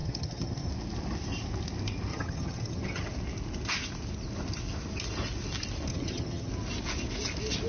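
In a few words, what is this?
wood fire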